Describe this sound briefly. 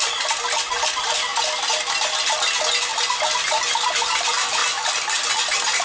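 Protest crowd banging pots and pans (a cacerolada): a dense, continuous metallic clatter with ringing, over a steady held tone.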